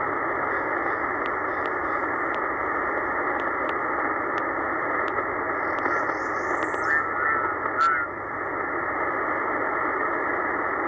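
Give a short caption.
Shortwave band noise from a Tecsun PL-990x receiver in upper sideband mode: a steady hiss, narrowed by the sideband filter, as the tuning knob is turned down through the 13 MHz band. Small clicks come in a loose string as the tuning steps, and no clear station comes through.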